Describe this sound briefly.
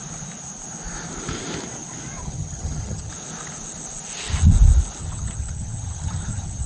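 Insects chirping: a steady, high-pitched, rapidly pulsing trill. A few low rumbles on the microphone come and go.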